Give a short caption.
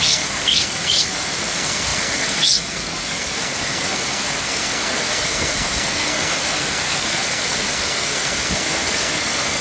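Waterfall: several strands of water falling down a rock face onto rocks and into a shallow pool, a steady rush of water.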